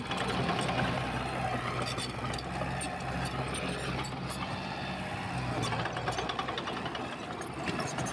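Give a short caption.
Heavy diesel earthmoving machinery working, its low engine note stepping up and down in pitch several times over a constant clatter and scrape.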